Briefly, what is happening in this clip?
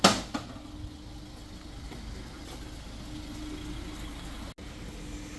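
Knocks and clatters from handling a curtain-sided van's tarpaulin curtain and its metal fastenings, with the sheet rustling.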